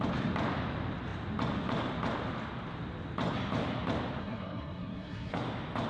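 Sharp knocks in groups of two or three, about a third of a second apart, over a steady background noise.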